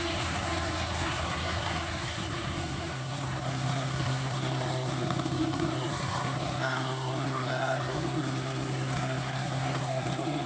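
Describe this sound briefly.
Single-engine light aircraft's piston engine and propeller running at low power on the ground: a steady low drone.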